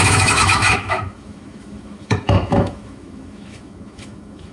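Centrifugal juicer's motor running, then winding down and going quiet about a second in. About halfway through come three quick knocks of hard plastic cups being handled and set down.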